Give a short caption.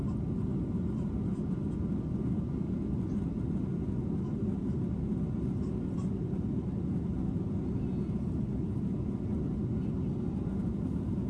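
Steady low roar inside the cabin of a Boeing 777-300ER airliner: engine and airflow noise, with a faint steady hum above it.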